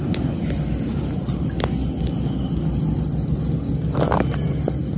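Outdoor pondside ambience: a steady low background hiss with an insect chirping in an even, fast rhythm, a few faint clicks, and a short rustle about four seconds in.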